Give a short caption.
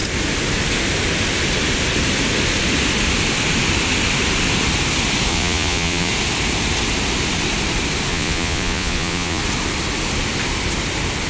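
Large waterfall's rushing water, a steady even noise with no let-up.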